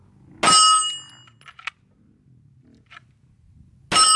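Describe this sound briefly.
Pistol shots fired slowly at a rack of AR500 steel plates.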